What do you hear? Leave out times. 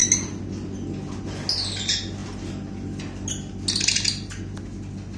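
Lovebirds calling with sharp, shrill, high-pitched chirps in irregular bursts.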